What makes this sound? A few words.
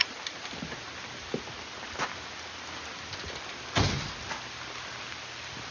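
door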